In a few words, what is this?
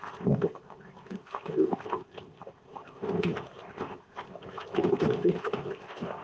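boat hull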